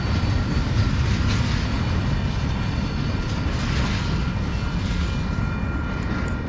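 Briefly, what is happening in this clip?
Double-stack intermodal freight cars rolling by on the rails.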